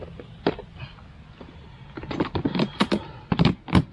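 Irregular knocks and clicks close to the microphone, as gear is handled, a few at first and a louder cluster in the second half.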